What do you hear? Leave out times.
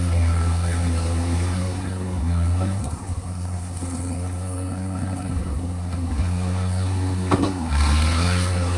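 Schield Bantam T35 cable excavator's LeRoi gasoline engine running steadily, its note shifting several times as the machine digs and swings, with a few sharp metallic knocks.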